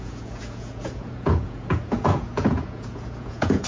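Hard plastic knocks and clunks as a canister and a cordless drill are set down into wall-mounted plastic storage bins: a run of knocks from about one and a half seconds in, then two more near the end.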